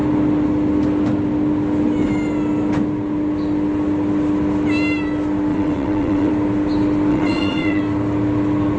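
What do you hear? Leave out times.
A kitten meowing.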